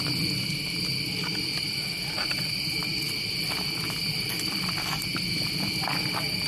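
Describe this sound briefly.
Steady night chorus of insects, several high continuous trilling tones.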